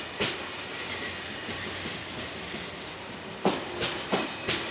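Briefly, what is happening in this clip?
TGV Réseau high-speed trainset rolling slowly past.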